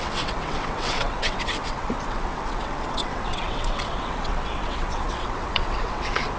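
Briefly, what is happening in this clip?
Hands handling a small plastic geocache tube and its rolled paper logbook: scattered light clicks and rustles.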